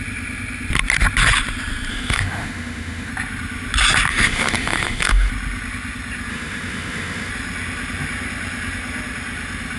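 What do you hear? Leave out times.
ATV engine idling steadily.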